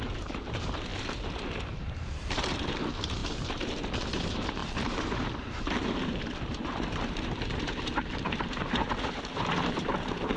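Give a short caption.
Mountain bike ridden fast down a dirt forest trail: wind buffeting the microphone in a steady rumble, mixed with tyres on dirt and leaves and frequent knocks and rattles from the bike over rough ground.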